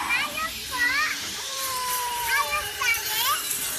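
Excited, high-pitched voices calling out: several short cries that rise and fall, and one longer held call in the middle.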